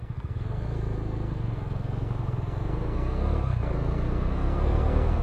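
Single-cylinder motorcycle engine idling with a fast, even pulse, then pulling away from about half a second in and accelerating, its pitch rising through the gears.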